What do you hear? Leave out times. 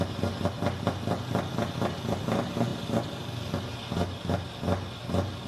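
Scania R500's V8 diesel idling.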